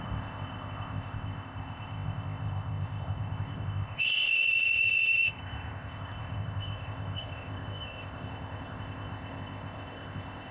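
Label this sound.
whistle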